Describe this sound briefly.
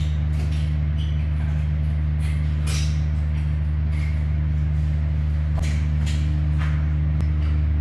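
Scattered short knocks and scrubbing strokes from cleaning a tiled shower over a steady low hum.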